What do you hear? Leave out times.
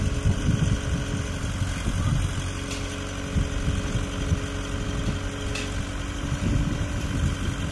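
Diesel engines of a tracked Claas combine harvester and a Mahindra Arjun Novo tractor running steadily, with several louder surges along the way as the combine is driven onto the tractor's trailer.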